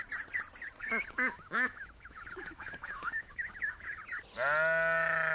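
Lesser whistling ducks give many short, high whistled calls in quick succession, overlapping one another. About four and a half seconds in, a sheep gives one loud, steady bleat lasting about a second.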